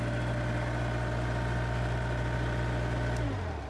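A Thermo King trailer refrigeration unit's diesel engine running steadily, close up. About three and a half seconds in, its pitch falls and it winds down.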